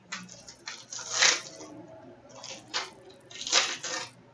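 Hockey-card pack wrapper crinkling and rustling as it is handled and opened by hand, in several short bursts, the loudest about one and a half seconds in and again near the end.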